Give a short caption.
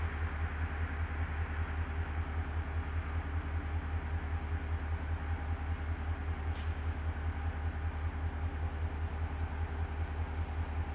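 GM SD40-2W diesel-electric locomotive's 16-cylinder EMD 645 two-stroke diesel idling, a steady low throb that pulses at an even, rapid rate.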